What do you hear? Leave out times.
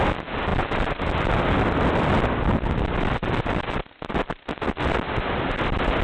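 Loud, distorted rush of wind and motor-propeller noise on the onboard FPV camera's microphone of a Hardcore 31 flying wing in fast, low flight. It drops out briefly a few times.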